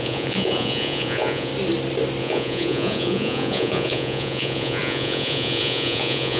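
Steel spoon scraping and clinking against a metal kadai as wheat vermicelli is stirred into boiling water with vegetables, in irregular clinks about one or two a second, over a steady low hum.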